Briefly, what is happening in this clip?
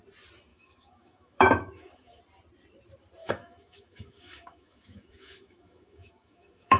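Wooden rolling pin rolling out naan dough on a board: soft repeated swishing strokes.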